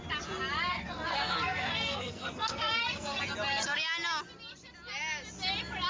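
Young people's voices chattering close by inside a bus, over the steady low hum of the bus's engine.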